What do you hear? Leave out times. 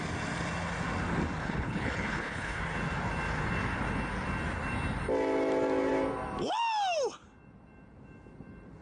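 BNSF diesel freight locomotives passing with a loud, continuous rumble.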